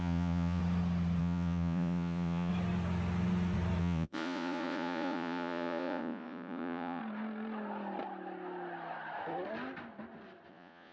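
Lamborghini supercar engine running loud and steady. After a sudden cut, a Lamborghini Huracán race car's engine holds a steady note, then falls in pitch and wavers as the car slows and spins off the track with its tyres skidding. The sound fades near the end.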